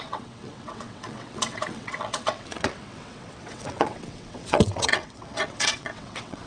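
Irregular metallic clicks and knocks of hand tools and hardware as a steel front bumper is fitted to a Jeep's frame, with a heavier thump about four and a half seconds in.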